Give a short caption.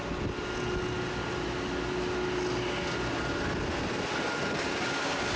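Chairlift machinery running at the top terminal: the haul rope rolling over the sheave wheels and bullwheel, making a steady rumble with a faint high whine.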